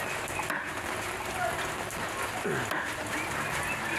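Two sharp knocks about two seconds apart, over faint background chatter.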